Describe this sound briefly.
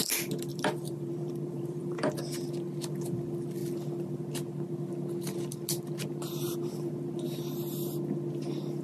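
Close-up eating sounds of leftover cheese pizza: slices pulled apart by hand, the crust crunched and chewed.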